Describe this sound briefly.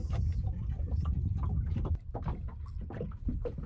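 Wind rumbling on the microphone aboard a small open fishing boat, with water lapping at the hull and many short, irregular clicks and knocks.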